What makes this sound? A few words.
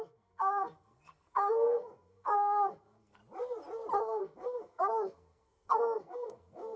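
dog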